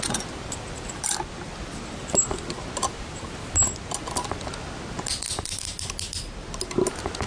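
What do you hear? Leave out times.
Szco Scorpion handcuff worked with its key: scattered metal clicks and clinks, with the key ring jangling.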